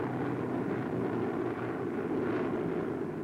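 Engines of four-engine propeller bombers droning steadily in flight.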